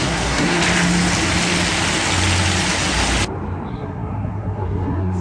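Pork, carrots and potatoes simmering in a pan, a steady hiss that cuts off abruptly about three and a half seconds in, leaving a quieter low hum.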